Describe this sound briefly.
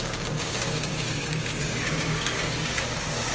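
N-scale model tram running on its track.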